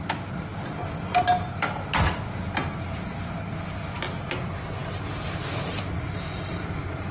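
Gas kitchen stove being lit and cookware handled: a handful of sharp clicks and knocks, the loudest about two seconds in, with a faint hiss near the end.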